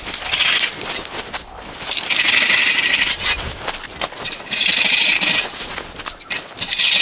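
A hand pruning saw cutting the lower branches of a spruce: a few slow rasping strokes, each about a second long, a second or two apart.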